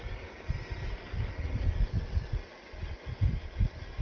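Traxxas TRX-4 Defender RC crawler running, its electric motor and gears giving a faint steady high whine, with irregular low thumps throughout.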